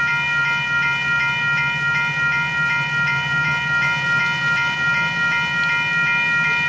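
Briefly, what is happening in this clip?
Freight cars of a slow train rolling through a street grade crossing: a steady rumble with wheel clatter. The crossing's warning bell rings steadily over it.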